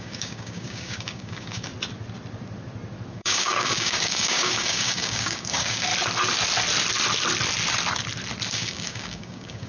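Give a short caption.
Plastic bubble wrap crinkling as it is pulled open by hand, in three bouts.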